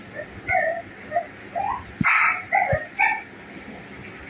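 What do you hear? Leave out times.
A dog barking.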